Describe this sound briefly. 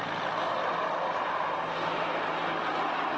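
Two Saab JAS 39 Gripen fighters' single Volvo RM12 turbofan jet engines, heard as a steady rushing jet noise that builds slightly as the pair flies closer overhead.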